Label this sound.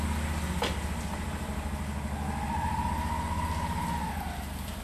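vehicle engine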